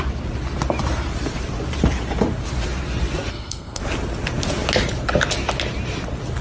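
A clear plastic spoon stirring a small pink mixture in a clear bowl, giving scattered light clicks and taps against the bowl, sparse at first and in a quick run in the second half.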